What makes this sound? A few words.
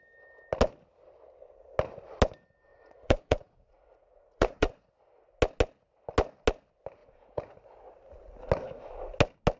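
pistol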